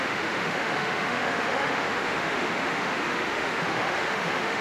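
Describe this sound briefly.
A steady, even rushing noise, like a hiss, that holds unchanged throughout.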